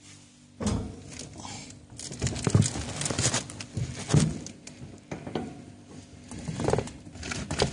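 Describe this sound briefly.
Hay rustling and crinkling as guinea pigs and a hand move through it in the cage.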